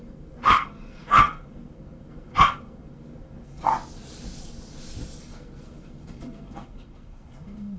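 A dog barks three times in quick succession, then once more, fainter. A brief soft hiss follows.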